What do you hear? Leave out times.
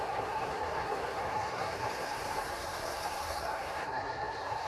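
Electric motors of a Huina RC excavator whining steadily as it swings and lowers its boom.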